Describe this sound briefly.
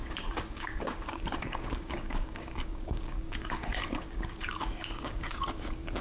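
Close-up eating sounds: many small wet mouth clicks and chewing as an oyster with chili sauce is eaten.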